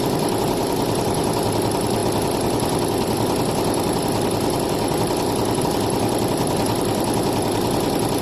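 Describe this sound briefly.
Multi-needle embroidery machine running steadily, its needle stitching at speed in a rapid, even mechanical rhythm.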